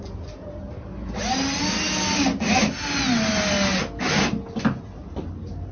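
Cordless drill-driver driving a screw into the back of an MDF cabinet: the motor runs for about a second, stops very briefly, then runs another second and a half with its pitch falling near the end, followed by a short final blip.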